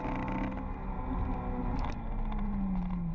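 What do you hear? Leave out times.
Honda Civic Type R's engine heard from inside the cabin while lapping hard, with wind and road noise.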